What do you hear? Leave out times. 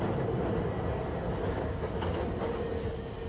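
Onboard running sound of a Hankyu 1000 series electric train with Toshiba permanent-magnet synchronous traction motors.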